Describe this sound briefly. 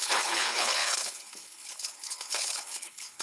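Brush and branches being cut and broken, in irregular bursts of crunching and snapping.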